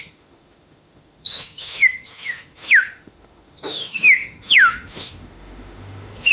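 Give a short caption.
A bendy drinking-straw whistle blown in runs of short, loud chirps, each one sliding quickly down in pitch, with brief pauses between the runs.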